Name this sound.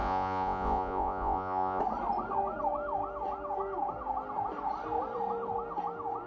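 siren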